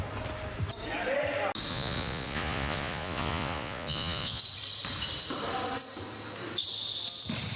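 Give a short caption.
Live basketball game sounds in a gym: indistinct players' voices calling out over a ball bouncing on the hardwood floor, echoing in the large hall.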